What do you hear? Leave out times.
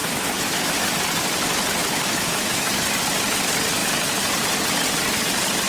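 Wright Brothers No. 20 four-cylinder aero engine, built in 1910, running loud and steady.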